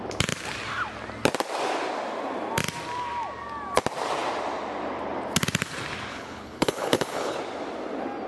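Aerial fireworks in a grand finale: sharp bangs of shells bursting about once a second, with a quick run of several bangs about halfway through, over continuous crackling and hiss from the burning stars.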